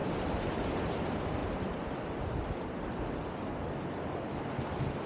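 Seawater washing against the rocks and pier, mixed with wind buffeting the microphone: a steady, even rush.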